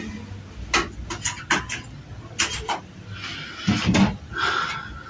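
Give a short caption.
Metal cooking pots being handled on a stove: a scattering of sharp knocks and clinks as pots and lids are set down and moved.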